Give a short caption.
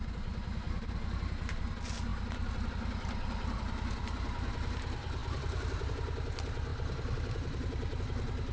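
Can-Am Defender Max HD10 UTV's Rotax V-twin engine running steadily at idle, with a few faint clicks over it.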